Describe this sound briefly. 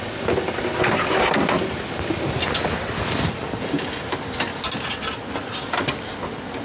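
Scattered clicks and knocks from the Behringer Europower PMP6000 powered mixer's top panel being set back onto its metal chassis and fitted by hand.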